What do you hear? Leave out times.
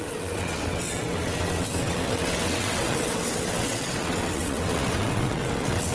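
Double-stack intermodal well cars rolling past close by: continuous loud wheel-on-rail noise, with a whining squeal that keeps coming and going and an occasional sharp knock.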